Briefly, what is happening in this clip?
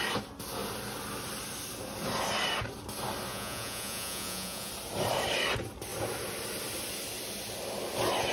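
Hot water extraction stair tool spraying and vacuuming across carpeted stair treads.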